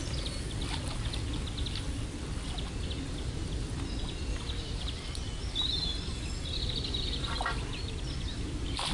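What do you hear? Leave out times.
Waterbirds calling, with duck quacks among them, and small birds chirping over a steady outdoor background. Scattered sharp clicks and knocks come through.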